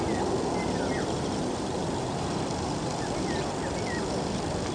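Steady distant rumble of a Boeing 787-9 airliner's jet engines as it lands, with a few faint, short bird chirps scattered over it.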